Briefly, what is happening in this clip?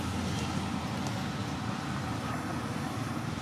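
Steady low outdoor background rumble with a few faint ticks.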